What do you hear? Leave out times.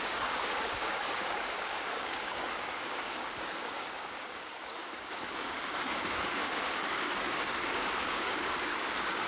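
Steady sound of falling, splashing water, like a small rock waterfall spilling into a pool, growing louder and softer several times.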